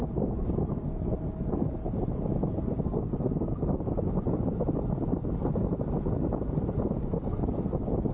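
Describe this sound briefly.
Suzuki Jimny driving steadily along a gravel forest track: engine and tyre noise, with wind on a roof-mounted microphone.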